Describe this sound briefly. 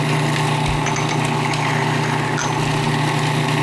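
Food processor running steadily, its blade chopping fresh parsley and garlic cloves.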